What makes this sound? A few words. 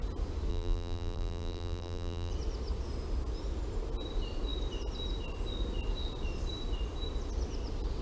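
songbird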